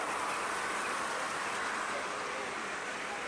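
Fountain jets splashing into their basin, a steady rush of water that fades gradually.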